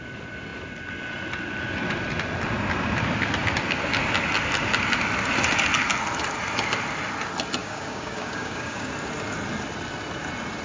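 Bachmann Windhoff MPV model train running past on the track, its motor whirring and its wheels clicking over the rail joints. It grows louder as it comes close, about three and a half to six and a half seconds in, then fades as it runs away.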